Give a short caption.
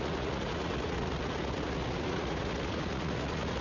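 Bell UH-1 Huey helicopter coming in low, hovering and setting down on a pad. Its two-bladed main rotor beats with a fast, heavy thumping over a steady drone.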